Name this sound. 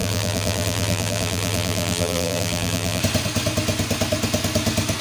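motorcycle engine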